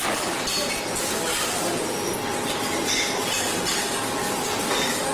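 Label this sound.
factory machinery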